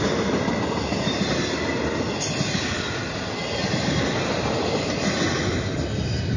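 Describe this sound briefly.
Double-stack intermodal freight cars rolling past.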